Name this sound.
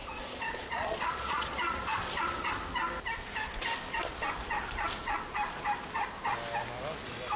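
poultry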